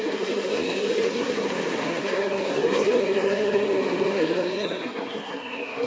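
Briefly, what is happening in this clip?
Radio-controlled model vehicles running, heard as a steady mechanical hum and whine that changes abruptly several times where the shots change.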